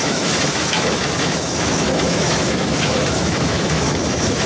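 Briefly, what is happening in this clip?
Cab of steam locomotive 434.2186 moving slowly, with steady steam hiss and the rumble and clatter of its wheels on the track.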